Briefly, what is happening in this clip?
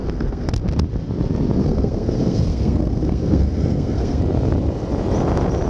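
Wind rushing over the microphone of a camera on a riding motorcycle, a Yamaha XJ6 Diversion, with the bike's engine and road noise running underneath. Louder gusts of buffeting come now and then.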